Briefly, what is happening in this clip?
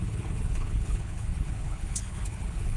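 Vehicle engine and road noise heard from inside the cabin while driving, a steady low rumble.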